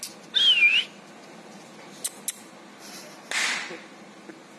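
A person whistling once, a short wavering high whistle that dips and rises, calling the puppy. Two sharp clicks follow about two seconds in, then a short hiss.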